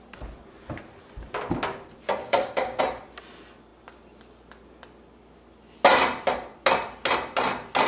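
Sharp knocks of an egg against a frying pan. There is a run of about six lighter knocks, then, about six seconds in, a run of seven louder, evenly spaced knocks, about three a second.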